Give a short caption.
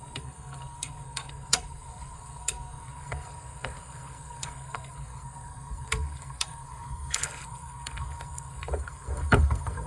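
Wooden chopsticks tapping and clicking against a pot while stirring a simmering hot pot.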